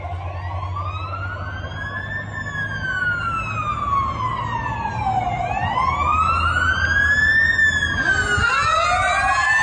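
Fire truck siren on a slow wail, rising and falling about every five seconds and growing louder as it approaches. In the last few seconds a second siren sweep joins, overlapping the first.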